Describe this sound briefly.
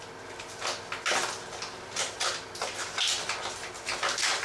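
Kitchen handling sounds: scattered light clicks, knocks and rustles as hands move a hand mixer and a packet about over a stainless steel mixing bowl.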